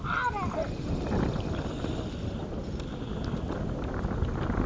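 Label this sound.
wind and waves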